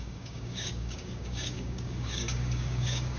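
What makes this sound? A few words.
hand tool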